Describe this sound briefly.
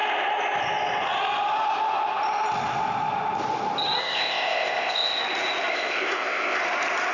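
Futsal game sounds in a large sports hall: players' indistinct shouts and calls, with the ball being struck and bouncing on the court, all echoing in the hall.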